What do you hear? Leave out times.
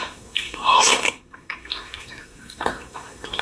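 Close-up wet mouth sounds of someone eating soft fruit jelly and pudding: squishy chewing and lip smacks.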